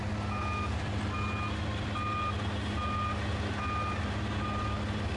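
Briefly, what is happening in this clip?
Diesel engines of heavy earthmoving machinery, dump trucks and a bulldozer, running steadily.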